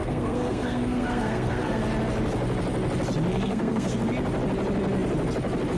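Helicopter running up close with its rotor turning, a loud, steady, fast, even chop over the engine noise.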